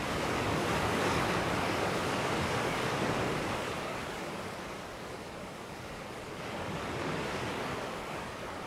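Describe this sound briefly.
Ocean surf.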